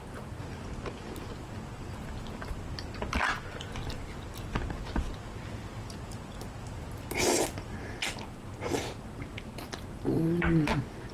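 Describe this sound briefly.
Close-up eating sounds: a person chewing and eating chicken gumbo with a spoon.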